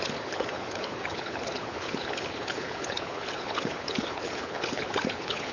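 Dog lapping water, with short wet laps at about three a second.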